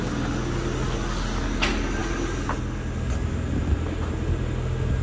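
Steady low hum of a running engine over street noise, with a couple of light clicks about one and a half and two and a half seconds in.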